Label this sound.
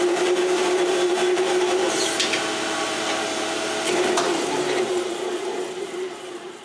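jointer planer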